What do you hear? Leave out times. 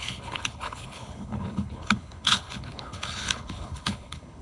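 Handling sounds of fruit being prepared by hand: short scrapes, knocks and clicks as apples and oranges are picked up and set down on a wooden board, and a spoon scrapes the core out of a halved apple.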